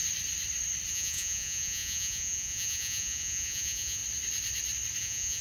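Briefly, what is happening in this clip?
A steady, high-pitched chorus of night insects such as crickets, trilling without a break.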